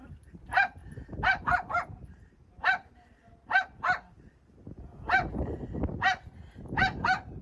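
Small fluffy white dog barking repeatedly, short high-pitched barks in groups of one to three, about eleven in all. It is worked up by a cat sitting on the roof above it.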